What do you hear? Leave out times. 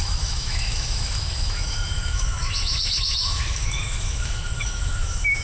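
Wild forest birdsong.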